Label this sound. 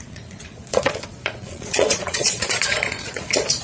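spray bottle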